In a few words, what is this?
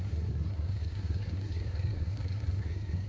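boat engine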